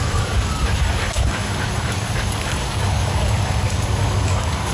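Several dogs play-wrestling on grass: faint scuffling and small dog whines, with scattered light knocks.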